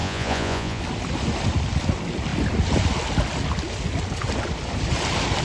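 Wind buffeting the microphone over choppy sea water with small waves splashing, a steady rushing rumble.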